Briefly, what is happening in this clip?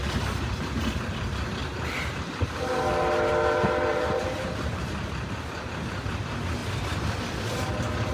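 Open-top CSX hopper cars rolling past, with steady wheel-on-rail noise and clicks.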